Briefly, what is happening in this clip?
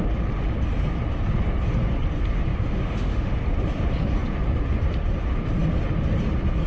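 Steady low rumble of wind buffeting the microphone, mixed with bicycle tyres rolling on a paved bike path, as heard from a camera on a moving bicycle.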